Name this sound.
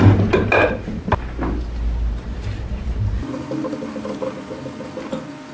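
metal parts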